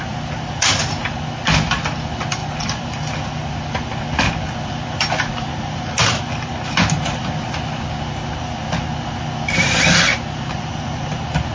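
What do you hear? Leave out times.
Hand work on a scrap electrical panel: irregular metal clicks and knocks from pulling wiring and parts loose.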